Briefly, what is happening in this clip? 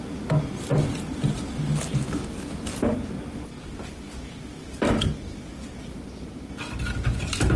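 Split firewood knocked and stacked into the firebox of a cast-iron wood stove: a series of sharp wooden clunks at uneven intervals.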